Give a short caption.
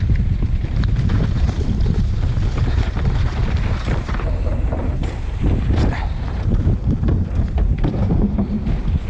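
Mountain bike descending a dirt and gravel trail at speed: steady wind rush on an action camera's microphone, tyres rolling over loose ground, and frequent short knocks and rattles from the bike over bumps.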